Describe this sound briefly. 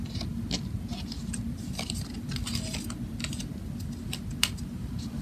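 Plastic Lego pieces being handled and pressed together: irregular small clicks and rattles.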